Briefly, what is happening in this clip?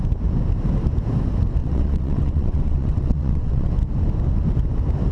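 Wind noise from the airflow of a hang glider in flight blowing across a glider-mounted camera's microphone: a steady, loud, low rumble with no pauses.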